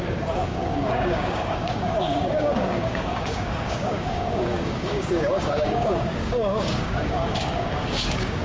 全安公園, 大安區, Taipei City - in the Park
in the Park, After a rain, Traffic Sound, birds sound, The elderly and children
Zoom H2n MS+ XY